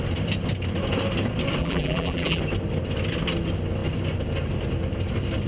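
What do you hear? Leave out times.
Rally car's engine heard from inside the cabin, pulling with the revs rising and falling while gravel crackles and clatters under the car.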